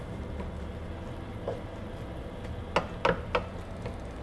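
Pork belly and innards sizzling as they sauté in a pan, stirred with a wooden spatula. The spatula knocks against the pan once faintly about one and a half seconds in, then three times in quick succession a little over two and a half seconds in.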